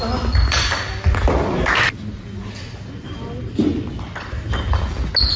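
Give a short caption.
Table tennis rallies: the ball clicking off bats and table again and again.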